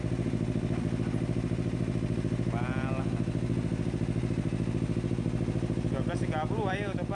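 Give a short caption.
Kawasaki Ninja 250 FI's fuel-injected parallel-twin engine idling steadily.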